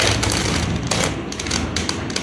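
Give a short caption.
Plastic 3x3 Rubik's cube being scrambled by hand, its layers turned quickly in a long run of rapid clicks.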